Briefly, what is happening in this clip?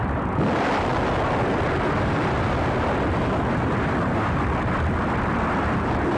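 Long continuous rumbling roar of a nuclear test explosion and its blast wave, swelling in several surges.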